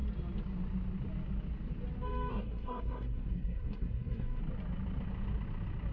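Vehicle engine and road rumble heard from inside the cabin, with a vehicle horn tooting about one and a half seconds in: one longer toot followed by two short ones.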